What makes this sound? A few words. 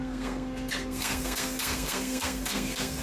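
vending machine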